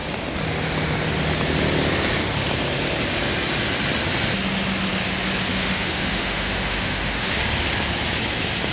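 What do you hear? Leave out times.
Steady rush of a rain-swollen, flooded stream with rain falling, a continuous noisy wash of water.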